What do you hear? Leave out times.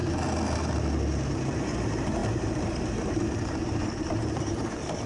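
Home-built electric snowmobile under way on packed snow.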